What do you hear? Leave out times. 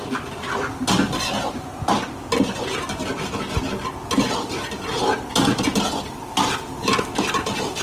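A metal ladle scraping and clanking against a wok as rice is stir-fried, in quick irregular flurries of strikes.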